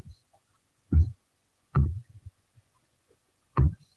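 Four short, dull knocks at uneven intervals, from a pen or stylus on the writing surface as the whiteboard is written on, with near silence between them.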